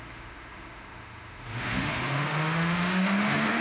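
Subaru Forester's EJ204 flat-four exhaust note through a freshly fitted Fujisubo muffler. A low idle rumble, then about two seconds in the engine is revved up and held high, the exhaust growing much louder and rising in pitch.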